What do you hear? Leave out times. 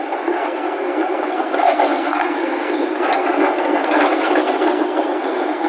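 Heavy diesel machinery running steadily, the loaded lorry and a JCB tracked excavator at work.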